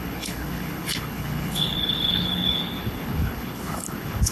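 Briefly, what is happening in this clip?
Small handling noises: a few sharp clicks and several low thumps.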